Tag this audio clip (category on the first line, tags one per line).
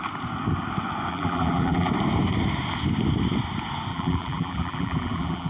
Sound effects > Vehicles
vehicle
car
drive